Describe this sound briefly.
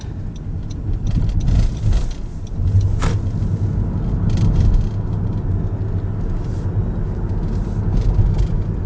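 Road and tyre noise in the cabin of a Honda Odyssey Hybrid minivan on the move.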